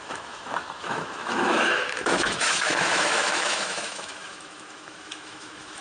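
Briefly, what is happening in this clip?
Ice cracking and shattering: a few sharp cracks.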